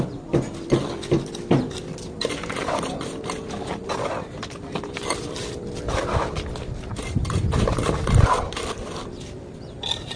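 Bricklaying work: a trowel tapping bricks down into the mortar bed, first as a quick even series of sharp knocks about two a second, then scattered knocks, with a louder dull thudding a little after halfway.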